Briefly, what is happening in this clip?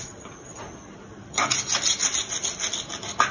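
Chef's knife slicing and scraping through a raw duck breast against a wooden cutting board as the fat and sinews are trimmed off.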